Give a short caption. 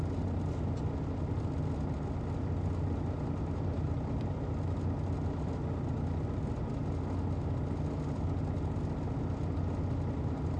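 Detroit Diesel Series 60 inline-six diesel of a 2002 MCI D4000 coach, heard from inside the bus and running at a steady, unchanging engine speed, a low drone.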